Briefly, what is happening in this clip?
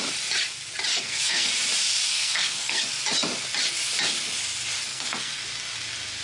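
Sliced banana stem stir-frying in a wok: steady sizzling, with a metal spatula scraping and knocking against the pan in repeated bursts of stirring.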